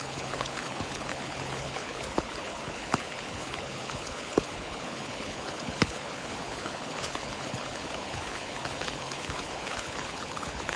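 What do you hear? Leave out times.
Steady rain falling, with many sharp drop hits close by standing out from the even hiss.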